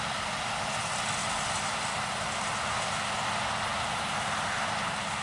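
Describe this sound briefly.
Case IH 9230 Axial-Flow combine harvester combining peas, its engine and threshing machinery running steadily.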